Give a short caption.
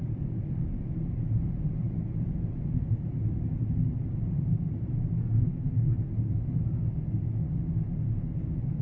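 Steady low rumble of a Boeing 777-300ER heard inside the passenger cabin in flight: engine and airflow noise on the descent, with no change in pitch or loudness.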